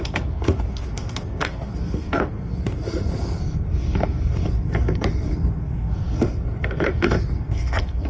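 Flat-head screwdriver prying at a small light housing set in plastic bumper trim. It gives scattered sharp plastic clicks and scrapes as the light's retaining clips are worked loose, over a steady low rumble.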